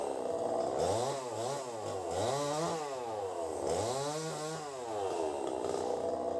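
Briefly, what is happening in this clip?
Two-stroke chainsaw cutting tree limbs, its engine revving up and dropping back over and over.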